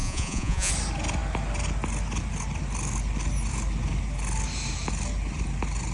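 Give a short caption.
Ginger domestic cat purring steadily while it is stroked under the chin.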